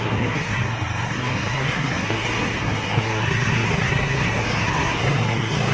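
Steady street traffic noise with the low hum of a running vehicle engine.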